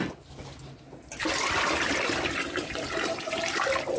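Broth poured from a small aluminium pot into a large pot of rice porridge: a steady splashing pour that starts about one and a half seconds in and keeps going.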